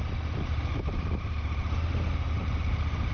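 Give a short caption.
KTM 890 Adventure's parallel-twin engine running at a fairly steady speed while riding, its low note holding nearly constant.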